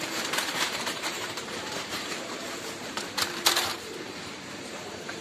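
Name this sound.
indoor ambience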